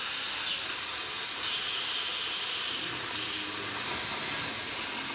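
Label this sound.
plasma cutter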